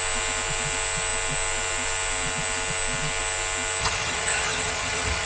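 Steady electrical hum with several fixed tones.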